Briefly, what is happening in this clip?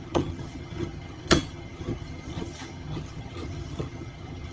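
A tin can being opened with a hand-held can opener.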